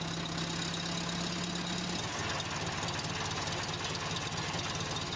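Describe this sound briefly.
A motor running steadily under load, with a low hum and a thin high whine; its sound shifts several times.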